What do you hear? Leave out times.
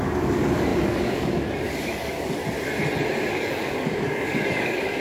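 A passenger train hauled by an EP1 electric locomotive passing close through a station: a rumble of wheels on rail with rapid knocks over the rail joints.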